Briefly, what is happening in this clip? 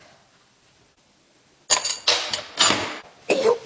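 Kitchen utensils and containers being handled on a counter.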